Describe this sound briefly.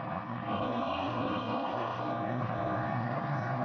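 Diesel locomotive approaching with a freight train, its engine and wheels rumbling steadily louder as it comes closer.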